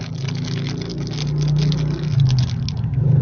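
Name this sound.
plastic bag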